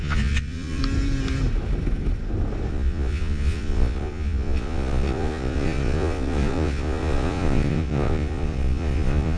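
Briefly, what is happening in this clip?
Snowmobile at high speed on lake ice, its engine heard under a heavy rush of wind and track noise.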